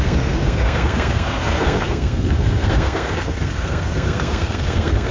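Wind buffeting the microphone of a skier's camera while skiing downhill at speed, a steady low rumble, with the hiss of skis sliding over groomed snow.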